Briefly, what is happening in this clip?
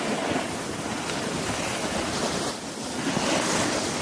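Snowboards scraping and hissing over packed snow, with wind rushing over the helmet-mounted camera's microphone.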